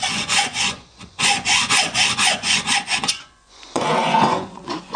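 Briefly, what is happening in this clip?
Scattered clicks and knocks of handling metal parts.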